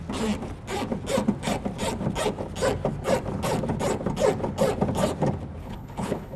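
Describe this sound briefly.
Hand ratchet and socket clicking in quick runs as the 10 mm bolts holding the window regulator and motor are backed out of the door's inner panel.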